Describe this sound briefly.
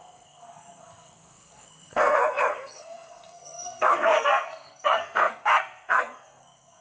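Hunting dogs tied to a tree barking in repeated bouts.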